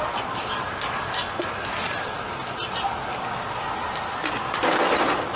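A mostly quiet background with a few small clicks, then a short clatter and rustle about four and a half seconds in as things are handled on the table.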